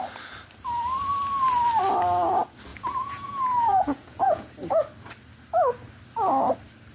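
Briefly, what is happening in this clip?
Young puppies whimpering and squealing: many short, high cries that rise and fall, repeated one after another.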